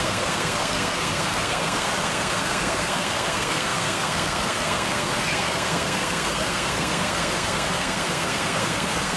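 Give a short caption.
Small garden cascade: water tumbling over a series of low rock ledges into a pool, making a steady, even splashing rush.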